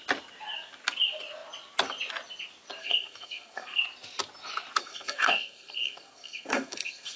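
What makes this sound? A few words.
washing machine panel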